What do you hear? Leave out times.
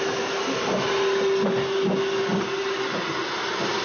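Steam locomotive, an LSWR Beattie 2-4-0 well tank, hissing steam that blows low around its cylinders, with a steady humming tone under the hiss.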